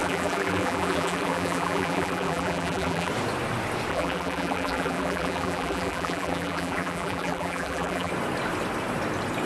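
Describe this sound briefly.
Heavy rain falling steadily.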